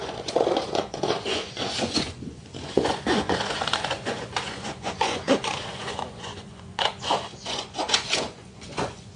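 Small scissors fussy cutting around printed flowers on a sheet of scrapbook paper: an irregular run of quick snips with the paper rustling as it is turned.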